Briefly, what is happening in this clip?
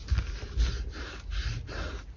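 Fingertips rubbing and pressing release paper flat over a double-sided-adhesive diamond-painting canvas.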